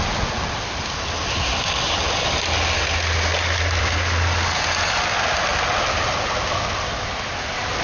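Three-car G-gauge model trolley running along garden railway track. A low hum and a few sharp clicks are loudest as it passes close, around three to four seconds in, over a steady outdoor hiss.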